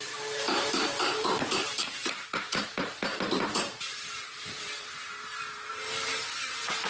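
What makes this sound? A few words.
wood knocking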